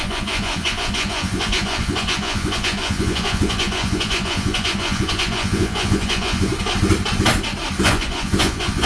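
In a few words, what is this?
car engine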